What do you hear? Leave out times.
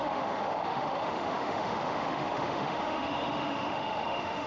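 Freight train rolling past: the wheels of autorack and double-stack container cars running steadily on the rails.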